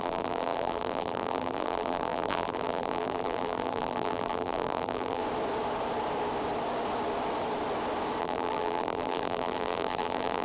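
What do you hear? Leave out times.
Paint spraying equipment running without a break: a steady motor drone with a hiss of air, as when spraying a stain.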